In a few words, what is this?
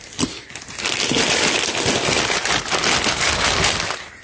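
plastic bag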